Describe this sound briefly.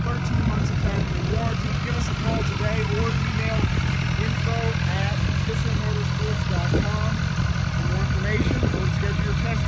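BMW S1000XR's inline-four engine idling steadily.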